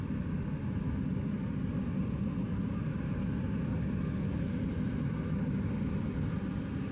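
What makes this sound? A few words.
jet engine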